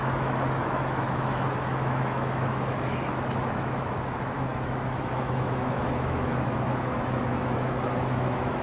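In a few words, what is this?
traffic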